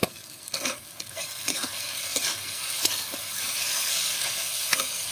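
Onion-tomato masala with ground spices sizzling in oil in an iron kadai, stirred with a metal spatula that scrapes and clacks against the pan about once a second. The sizzle grows louder from about a second in.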